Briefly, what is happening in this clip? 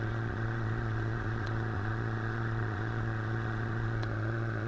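Outboard motor of a small river boat running steadily under way.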